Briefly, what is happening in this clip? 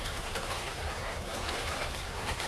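Steady rain falling, a dense hiss of drops with many small pattering taps. A constant low rumble runs underneath.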